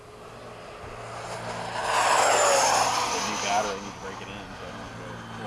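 Electric ducted-fan RC model jet making a low, fast pass: its whooshing whine swells over about two seconds, peaks between one and a half and two and a half seconds in with a drop in pitch as it goes by, then fades away.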